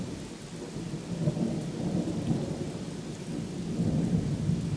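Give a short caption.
Heavy rain falling steadily.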